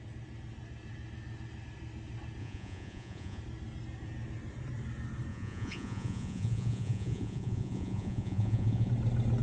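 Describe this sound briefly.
Box Chevy's engine idling steadily, growing louder as the listener moves around the outside of the car.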